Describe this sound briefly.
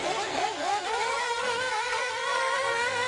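Small nitro engines of 1/8-scale R/C buggies running on track, the pitch climbing and dipping as they accelerate and back off.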